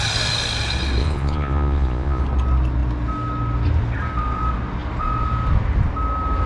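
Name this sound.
power tool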